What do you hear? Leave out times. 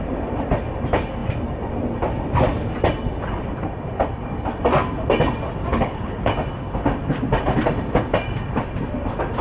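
Passenger train coach running along the track, heard from its open doorway: a steady rumble of wheels on rail, broken by frequent irregular clicks and knocks from the wheels over the rails.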